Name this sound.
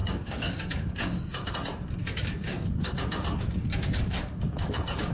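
come-along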